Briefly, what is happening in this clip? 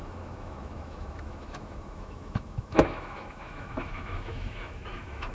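Road rumble inside a moving car.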